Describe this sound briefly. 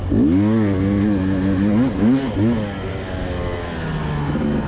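Husqvarna TE300i 300 cc two-stroke dirt bike engine being ridden, its pitch rising and falling constantly with the throttle through changes of speed.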